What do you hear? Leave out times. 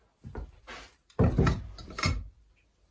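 A series of indoor bumps, knocks and rustles from objects being handled.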